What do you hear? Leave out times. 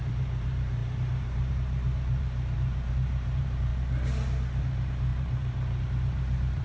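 Morgan Plus 4's four-cylinder engine idling steadily at about 1,000 rpm, heard from the driver's seat.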